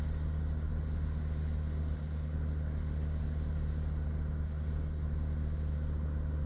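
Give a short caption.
Car engine and tyres at a steady cruising speed on a wet road, heard from inside the cabin: a loud, even drone that holds one pitch, over a light road hiss.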